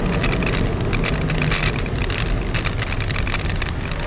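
Car road noise as picked up by a dash camera: a steady low rumble of engine and tyres with scattered clicks and knocks.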